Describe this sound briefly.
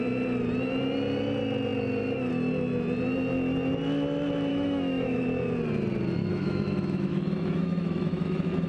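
Quadcopter's Tiger MT2216-9 1100kv brushless motors driving APC 9x4.7 propellers, heard from the onboard camera: a loud, unbroken whine whose pitch keeps rising and falling with the throttle.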